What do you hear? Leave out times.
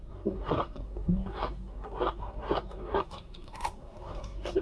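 Close-miked crunching and chewing of soft, crumbly frozen 'cotton ice', many small irregular crunches, with a metal spoon scooping through the ice now and then.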